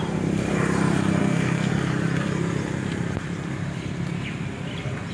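A motor vehicle's engine running, its hum swelling and then fading as if passing, with a single sharp knock about three seconds in.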